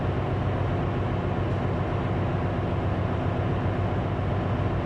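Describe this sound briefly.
Steady, loud ship's engine-room machinery noise: a constant hum with several steady tones.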